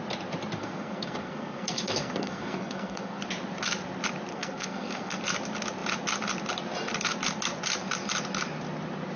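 A 3x3 speedcube being turned fast during a timed speedsolve: a rapid, irregular run of plastic clicks and clacks that thickens about one and a half seconds in and stops about a second before the end.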